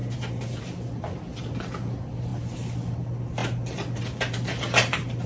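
Tarot cards being shuffled by hand: faint papery rustling with a few short, sharp card snaps, over a steady low hum.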